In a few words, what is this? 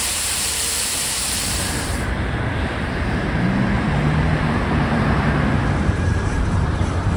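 sizzling meat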